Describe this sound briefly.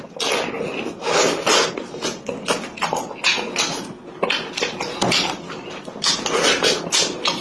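Close-miked eating of chicken off the bone: wet lip smacks, sucking and chewing, coming as a quick irregular run of clicks with short hissy slurps in between.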